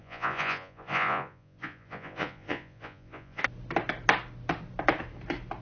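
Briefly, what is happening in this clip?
Plastic makeup tubes and small cosmetic items clicking and clacking against a clear acrylic drawer as they are set in one by one: a long run of light, irregular knocks.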